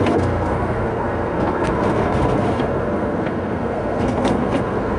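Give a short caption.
Steady engine hum and road noise heard from inside a moving vehicle, with the engine's tone shifting a couple of times.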